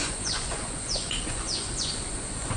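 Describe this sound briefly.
Birds chirping.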